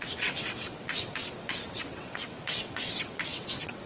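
Chalk writing on a chalkboard: faint, irregular short taps and scratches as symbols are chalked up.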